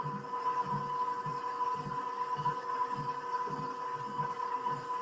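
KitchenAid stand mixer running on a low speed: a steady motor whine with a low throb about twice a second as the beater goes round the bowl.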